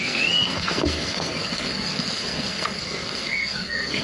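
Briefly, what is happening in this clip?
Crickets chirping steadily in the grass, with a songbird singing short warbling phrases now and then.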